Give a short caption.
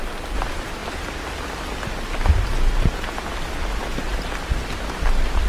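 Steady rain pattering, with a few sharp clicks and soft low thumps from paper being handled.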